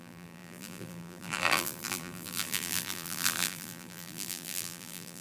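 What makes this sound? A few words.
plastic wrap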